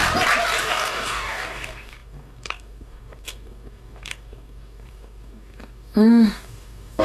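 A person chewing a mouthful of chewy rice cake with red bean filling, a few soft, sparse mouth clicks. There is a fading rush of noise in the first two seconds and a short hummed vocal sound about six seconds in.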